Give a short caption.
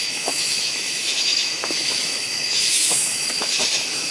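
Night insect chorus.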